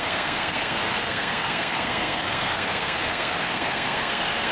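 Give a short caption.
Steady rushing of a waterfall cascading over rocks.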